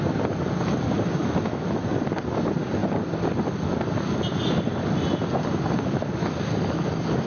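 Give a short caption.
Steady engine drone and wind rush of a moving two-wheeler, with street traffic around it.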